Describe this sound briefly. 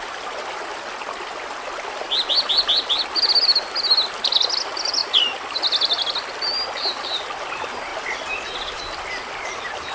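Running water of a stream, a steady rushing, with birds chirping and calling over it.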